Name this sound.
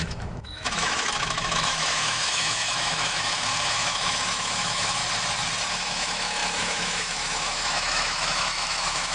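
grinder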